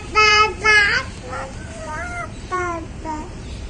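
A baby of about five months babbling: three loud, high-pitched vocal sounds close together in the first second, then several softer ones, mostly falling in pitch.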